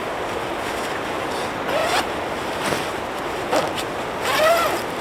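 Nylon sleeping bag zipper being worked in several short raspy pulls, about one a second, starting about two seconds in.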